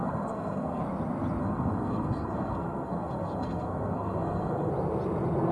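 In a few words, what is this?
jet airliner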